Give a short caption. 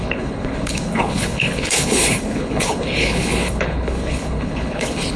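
Close-miked eating: chewing and biting, with a spoon and fork scraping and clinking against a glass dish, giving many short sharp clicks throughout. A steady low hum sits underneath.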